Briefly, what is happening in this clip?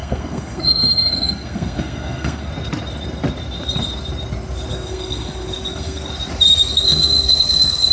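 Railroad cars rolling past with a steady rumble and clatter of wheels on rail.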